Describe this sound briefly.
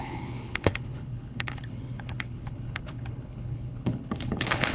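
Rustling and a run of sharp clicks as a curtain is pushed aside and a sliding glass door is opened.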